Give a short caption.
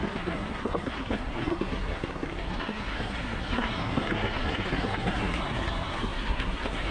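Wind noise on the microphone of a camera riding on a moving bicycle, with the tyres crunching over a gravel path: a steady rush with a deep rumble and scattered small clicks.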